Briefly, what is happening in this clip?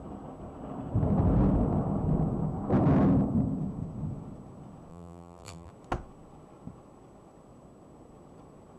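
Thunder from a nearby lightning strike.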